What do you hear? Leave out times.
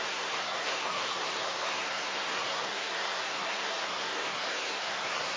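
Rocky mountain stream rushing over boulders and small waterfalls, a steady hiss of water.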